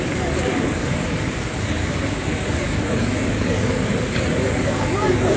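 Indistinct chatter of people's voices over a steady background noise, with no clear words.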